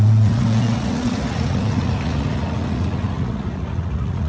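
A small utility vehicle's engine running steadily with a low hum, a little louder for the first half second.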